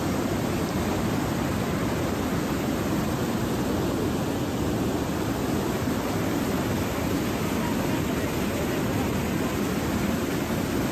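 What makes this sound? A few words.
waterfall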